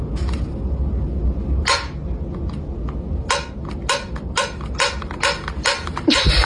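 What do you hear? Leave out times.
Metal pull-tab ring of a cat food tin being flicked, making sharp clicks.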